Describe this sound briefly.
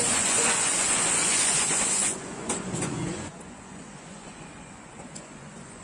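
Compressed-air blow gun blasting air through a motorcycle carburetor to clean it out.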